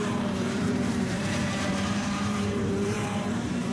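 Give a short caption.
Engines of 6x6 ATVs racing, several machines running hard, their drone wavering in pitch as they accelerate and pass.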